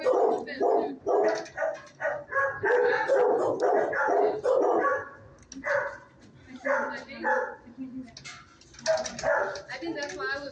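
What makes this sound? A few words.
dog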